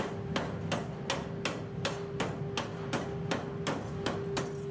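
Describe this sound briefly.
Belt-driven mechanical power hammer pounding a red-hot steel blank in a die.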